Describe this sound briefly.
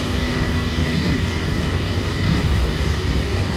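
Osaka Monorail 2000 series straddle-beam monorail train running along the track at speed, its rubber tyres giving a steady rumble. A motor whine slowly drifts in pitch over it.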